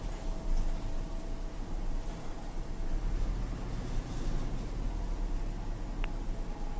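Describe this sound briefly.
Interior noise of a moving bus.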